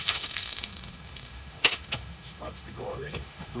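Naturally aspirated Perkins marine diesel idling low and steady just after its first cold start of the season, with a sharp click about two seconds in.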